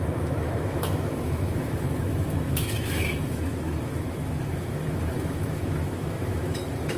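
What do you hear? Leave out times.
Metal spatula scraping and knocking against a wok as noodles are stir-fried.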